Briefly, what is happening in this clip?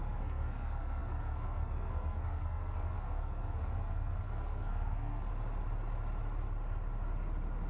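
John Deere 400D articulated dump truck's diesel engine idling steadily.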